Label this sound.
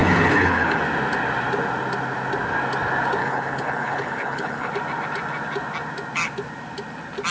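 waterfowl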